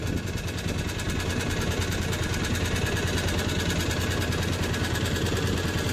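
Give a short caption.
Small fishing boat's engine running steadily at low speed, a constant low chugging drone.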